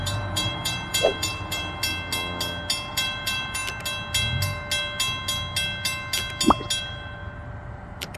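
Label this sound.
crossing bell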